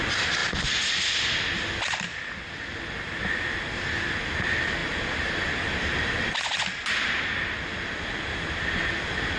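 M4-style airsoft rifle firing three short bursts of a few shots each: one about half a second in, one about two seconds in, and one about six and a half seconds in.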